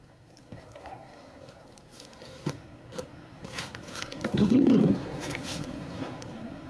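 Handling noise: scattered clicks and rustling, with a louder burst of knocking and rustling about four seconds in.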